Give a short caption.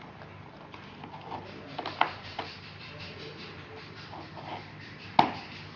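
Scissors and hands working on a cardboard box, cutting its packing tape: scattered clicks, rustles and scrapes.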